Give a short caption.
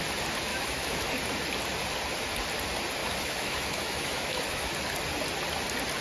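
Shallow, rocky river rushing steadily over stones.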